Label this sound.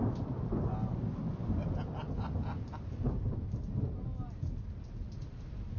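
rain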